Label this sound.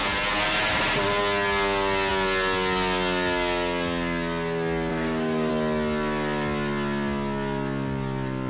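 motorcycle engine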